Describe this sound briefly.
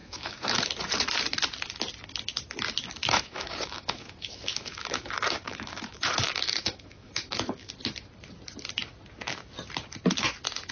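A Tokunoshima hirata stag beetle and a Sumatran giant hirata stag beetle grappling on a rotting log: claws scratching and scraping at the wood and hard shells clicking.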